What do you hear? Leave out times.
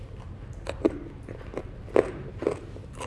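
A person biting and chewing herring.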